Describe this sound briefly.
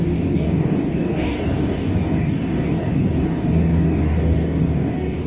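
Six-axle diesel freight locomotives running at low speed as a loaded train creeps to a stop.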